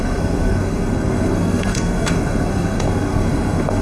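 Steady low background hum of room tone, with a few faint light taps about two seconds in and again near the end.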